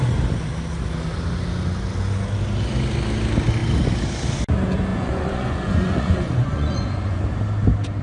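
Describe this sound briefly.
Sports car engines accelerating hard, each revving up through several quick gear changes, one car after another.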